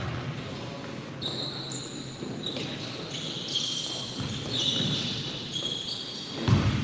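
Futsal play echoing in a large indoor hall: shoes squeaking on the court and the ball being struck, with a loud thump about six and a half seconds in.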